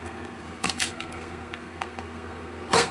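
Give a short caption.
Nerf Nanofire toy blaster being worked by hand: scattered plastic clicks as its priming handle and rotating barrel are moved.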